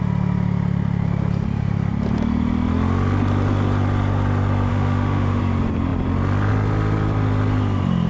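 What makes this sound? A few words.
scooter engine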